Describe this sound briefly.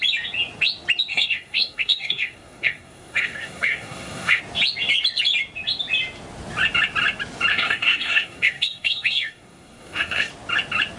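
Young red-whiskered bulbul singing short, bright, warbled phrases, repeated over and over with brief pauses between them.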